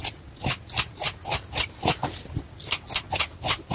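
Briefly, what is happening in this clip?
Scissors snipping through cloth.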